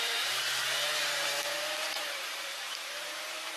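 Camper van engine pulling away, its note rising as it gets under way, then fading as the van drives off. A sharp click comes about one and a half seconds in.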